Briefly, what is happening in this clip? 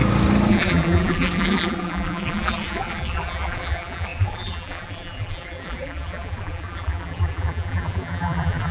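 Small birds chirping over and over in the background.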